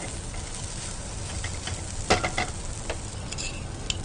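Vegetable cutlet filling of grated potato, paneer, beans and carrot sizzling steadily as it fries in a nonstick pan, stirred with a spatula. A few sharp clicks come about two seconds in and near the end.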